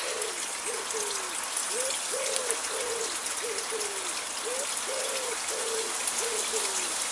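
A dove cooing faintly in the background, a run of soft low coos repeating in short groups.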